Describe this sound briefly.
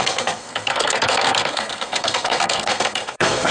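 Fast, irregular typing on an ergonomic computer keyboard.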